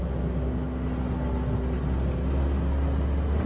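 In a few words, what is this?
skid steer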